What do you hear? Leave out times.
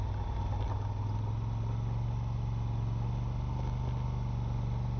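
Side-by-side off-road vehicle's engine running as it drives along a dirt trail.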